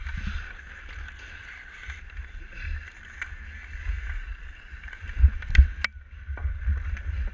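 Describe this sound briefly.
Ice skates scraping and carving on outdoor ice, with wind rumbling on a body-worn camera's microphone and scattered sharp clacks of hockey sticks and puck.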